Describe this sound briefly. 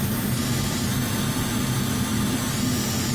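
Hot air rework station and fume extractor running together: a steady rushing hiss of blown air with a low fan hum, as hot air at 380 °C is aimed at the underside of a circuit board to desolder a connector.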